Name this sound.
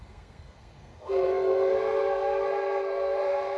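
steam whistle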